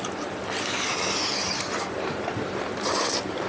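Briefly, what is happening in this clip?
Close-miked eating: a person chewing and biting smoked pork, with irregular wet mouth noises and a few sharp clicks.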